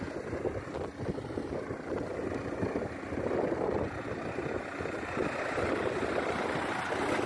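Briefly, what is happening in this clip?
Farm tractor's diesel engine running as it approaches along the gravel track and passes close by, growing steadily louder.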